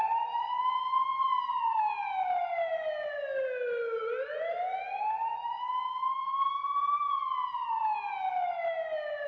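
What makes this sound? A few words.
ambulance siren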